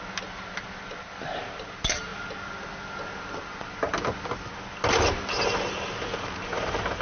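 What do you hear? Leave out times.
Scattered clicks, taps and knocks of hand work on a 2003 Chevy Silverado's dash while its instrument cluster's 7mm mounting bolts are taken out with a power tool. The loudest knock comes late on.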